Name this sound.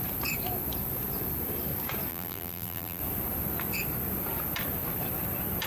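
batteries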